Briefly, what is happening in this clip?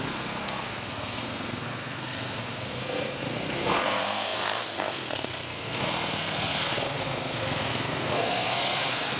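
Several enduro dirt bike engines running and revving up and down in pitch as the bikes climb a rough forest trail.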